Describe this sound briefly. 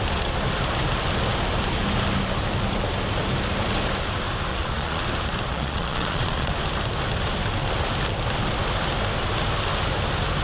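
Heavy tropical rain pouring down steadily, loud and unbroken, with a deep constant rumble underneath.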